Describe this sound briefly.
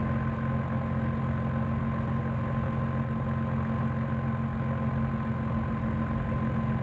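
Rotax 503 two-stroke twin engine of a light experimental aircraft running steadily at low power on final approach.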